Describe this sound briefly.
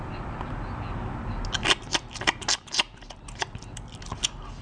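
Steady low hiss.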